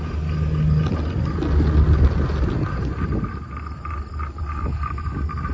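Uneven low wind rumble buffeting the microphone on a moving chairlift, with a faint steady high whine underneath.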